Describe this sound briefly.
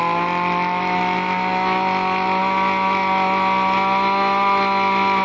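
Small two-stroke engine of a used Ryobi 26cc brush cutter revved up to full throttle and held there.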